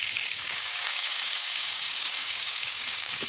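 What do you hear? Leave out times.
Hot oil sizzling steadily in a wok as fish steaks shallow-fry, with light clinks of a slotted metal spoon.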